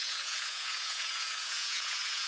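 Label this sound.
sizzling food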